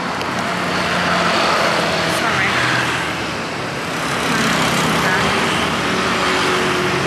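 Street traffic: motorbikes and cars passing, with a steady engine hum over road noise.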